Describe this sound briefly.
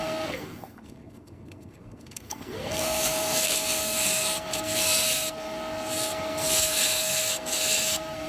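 Wood lathe running with a steady motor whine while a gouge cuts into the spinning cherry platter, a rough hissing scrape of wood being shaved.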